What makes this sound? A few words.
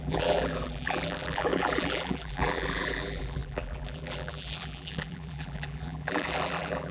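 water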